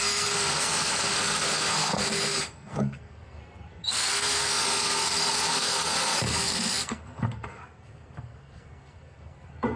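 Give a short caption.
Cordless drill with a 3/4-inch bit boring holes through a plastic 5-gallon bucket.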